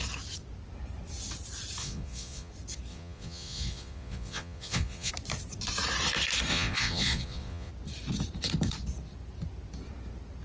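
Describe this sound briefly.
Square origami paper being folded and creased by fingers.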